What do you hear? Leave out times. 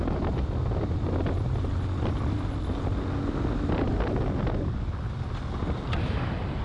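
A vehicle engine running on a rough laterite dirt track, its note falling and rising with the throttle, with frequent knocks and rattles from the bumps.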